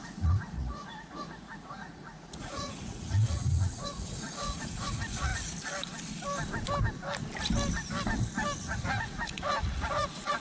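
A flock of geese honking: many short repeated calls overlapping, growing busier about halfway through. A few low thumps come in under them early on.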